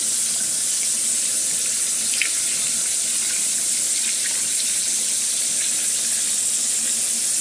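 Water pouring steadily from a plastic pitcher into a stainless steel stockpot of pork fat chunks, with one light click about two and a half seconds in.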